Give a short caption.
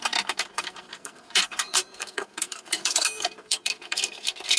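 Rapid, irregular clicking and clattering of hand tools and metal parts as an old benchtop table saw is taken apart to free its motor.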